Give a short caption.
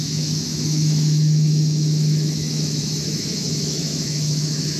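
Tabby cat purring while being stroked.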